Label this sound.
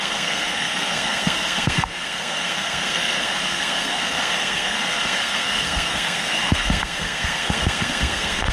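waterfall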